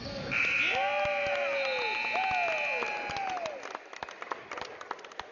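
A referee's whistle blows one steady, long blast starting just under half a second in, over shouting voices on a basketball court. A basketball bouncing and sharp knocks on the hardwood floor fill the last couple of seconds.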